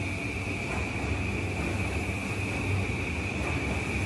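JR East E235 series 1000 subseries electric train moving along a platform, a steady low rumble with a steady high-pitched tone over it.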